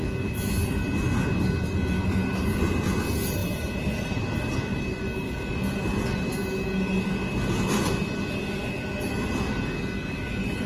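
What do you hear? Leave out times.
Double-stack intermodal freight cars rolling steadily past a grade crossing: a loud, continuous rumble of steel wheels on rail, with irregular clacks as the wheel sets pass over joints, and a thin steady high squeal from the wheels.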